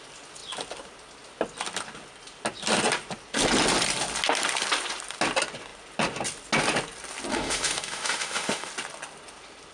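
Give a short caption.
Wooden stick striking icicles along a roof edge: a few single knocks.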